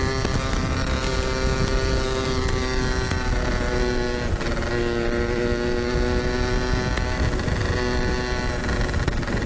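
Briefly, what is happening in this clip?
Yamaha F1ZR's single-cylinder two-stroke engine pulling the motorcycle along at a steady speed.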